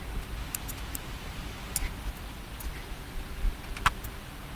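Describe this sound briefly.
Computer mouse clicking irregularly: many short, sharp clicks at no steady rhythm, over a faint hum that comes and goes.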